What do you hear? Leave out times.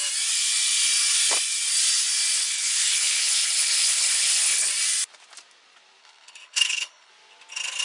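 Small benchtop belt sander grinding a steel leaf-spring knife blank.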